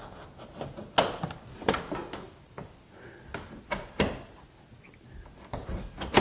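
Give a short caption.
Plastic trim tool working along a 2009 Honda Civic's plastic cowl panel: faint scraping and rubbing of plastic on plastic, with a handful of sharp clicks as the push-in retaining clips pop loose.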